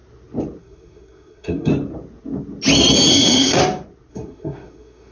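Brushless inline cordless screwdriver driving a screw home in about a second with a steady whine. It cuts off sharply as its auto-shutoff clutch trips at the set torque, a successful fastening. A few light taps come before and after.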